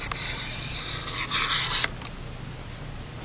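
A pen stylus scratches and rubs across a tablet's writing surface, drawing a looping line by hand, with a few light ticks of the tip. It stops abruptly about one and a half seconds in.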